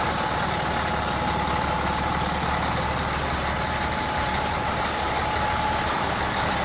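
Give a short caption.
Caterpillar 1674 diesel engine in a heavy truck, idling steadily.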